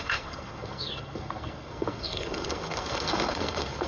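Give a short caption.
A pigeon cooing among a few short, high bird chirps, with a couple of sharp clinks of dishes being cleared from a table.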